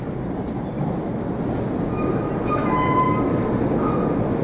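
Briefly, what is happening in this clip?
A train passing on the rails.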